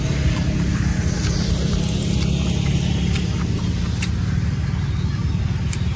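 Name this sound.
vehicle engine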